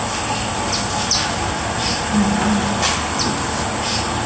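Steady high insect buzz, with a few faint, short high bird notes scattered through it.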